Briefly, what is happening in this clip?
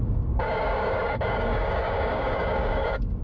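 Car road and engine rumble heard inside the cabin throughout.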